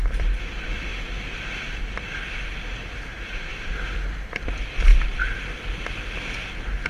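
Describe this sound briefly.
Mountain bike descending a dirt trail at speed, heard from a helmet-mounted camera: wind buffeting the microphone over a steady rattle and rumble of tyres and frame.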